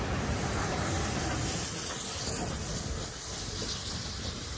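Steam train hauled by Victorian Railways R-class steam locomotive R707 rolling past close by, a loud rumble of wheels on the rails with steam hissing. It eases off a little about three seconds in as the train moves away.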